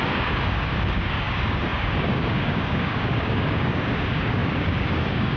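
Steady, even rumbling noise with no distinct engine note, knocks or changes.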